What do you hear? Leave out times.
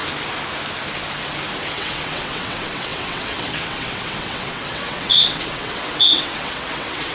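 Steady rain falling, as an even hiss.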